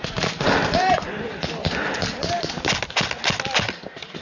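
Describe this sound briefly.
Airsoft guns firing in quick strings of sharp snapping shots.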